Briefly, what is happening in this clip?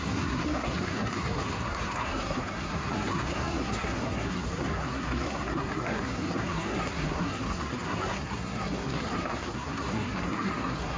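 Floodwater draining into a storm drain grate as the leaves clogging it are cleared, swirling down in a whirlpool.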